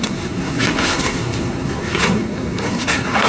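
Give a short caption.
Soft rustling and a few light clicks of a picture book's paper pages being handled and turned.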